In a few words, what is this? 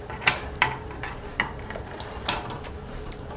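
animals scuffling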